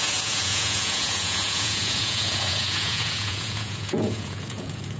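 Water being poured into a hot wok of sautéed chicken, sizzling and hissing hard at first and fading steadily over several seconds. There is one brief knock about four seconds in.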